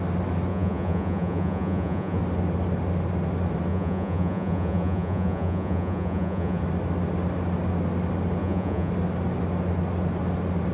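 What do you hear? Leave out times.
Scania N230UD double-decker bus's diesel engine droning steadily, heard inside the upper deck along with a haze of road and body noise.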